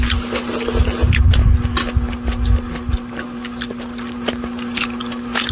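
Mealtime table sounds: scattered light clicks of chopsticks and spoons against plates and steel bowls, with some chewing, over a steady low hum.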